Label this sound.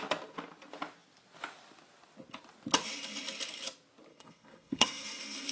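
mechanical clatter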